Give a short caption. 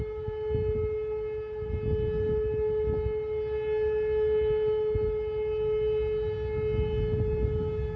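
Civil defence siren sounding the Austrian 'Warnung' warning signal: one steady, unbroken tone with no rise or fall, over a gusty low rumble.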